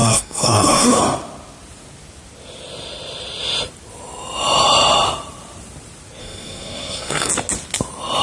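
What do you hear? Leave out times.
A person breathing heavily close to the microphone.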